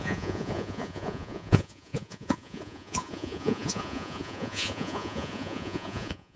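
Scattered light clicks and knocks of hand work on mechanical parts over a low rustling, with one sharper knock about two seconds in.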